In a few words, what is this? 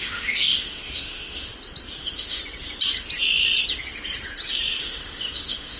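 songbird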